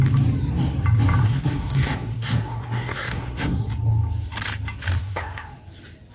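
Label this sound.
knife cutting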